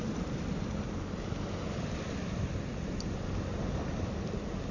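Steady wind rumbling on the microphone, mixed with the wash of surf on the rocks.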